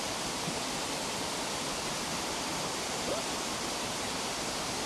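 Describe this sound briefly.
Waterfall cascading over rock ledges: a steady rush of falling water.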